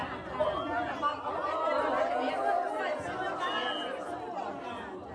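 Many women's voices talking over one another at once: lively group chatter in a large hall.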